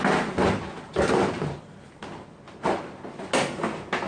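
Clear plastic packaging tray and wrapping being handled and pulled at: a series of short rustling, scraping bursts, loudest near the start and about a second in, with a quieter stretch in the middle.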